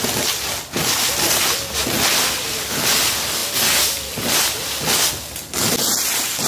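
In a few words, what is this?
leaf rake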